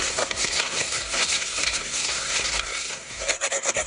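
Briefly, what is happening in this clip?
Oiled, seasoned pumpkin seeds being stirred and tossed in a mixing bowl.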